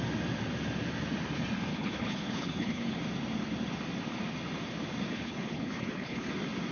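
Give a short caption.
A single ALCO WDM3A diesel-electric locomotive working under full power, hauling an LHB passenger train across a concrete river bridge.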